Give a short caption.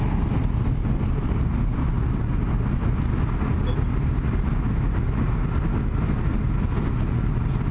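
Steady low road rumble heard inside a moving car, engine and tyre noise with no break.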